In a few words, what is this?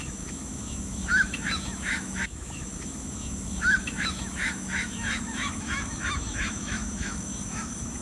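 bird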